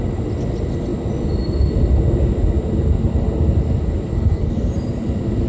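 The CFM LEAP-1B turbofan engines of a Boeing 737 MAX 8 airliner climbing out after takeoff, heard from below as a steady low rumble.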